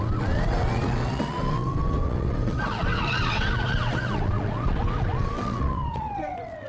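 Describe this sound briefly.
Emergency vehicle sirens sounding over a low rumble, switching between a fast yelp and a slow rising and falling wail, with more than one siren overlapping.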